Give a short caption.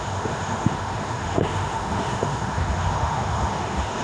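A neighbour's dog barking in irregular bursts.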